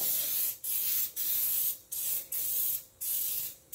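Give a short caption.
Aerosol can of Easy-Off oven cleaner spraying in about a dozen short hissing bursts with brief gaps.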